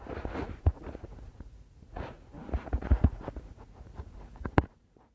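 Handling noises: rustling with several soft knocks and a sharp click about four and a half seconds in.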